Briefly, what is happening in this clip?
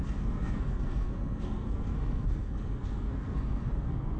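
Steady low rumble of a car driving at road speed, tyre and engine noise heard from inside the cabin.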